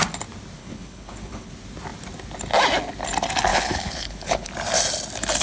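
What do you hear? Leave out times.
Hands squishing, stretching and pulling apart slime, making irregular sticky crackles, pops and tearing sounds.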